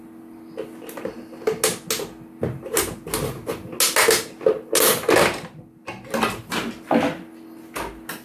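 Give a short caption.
Plastic housing of a CNY portable embroidery machine being unscrewed and pried off by hand: irregular clicks, knocks and plastic rattles, some sharp and loud, over a faint steady hum.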